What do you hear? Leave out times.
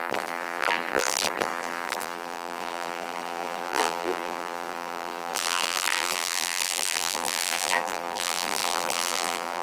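Plastic packaging crinkling and small plastic tripod parts clicking against a wooden table as they are unwrapped and handled.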